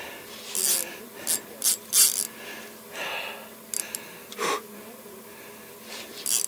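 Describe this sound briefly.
A person's short breaths and sniffs at irregular intervals, faint, with no speech.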